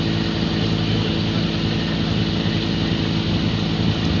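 Multirotor camera drone's motors and propellers humming steadily as it hovers, one unchanging pitched buzz over a rush of air.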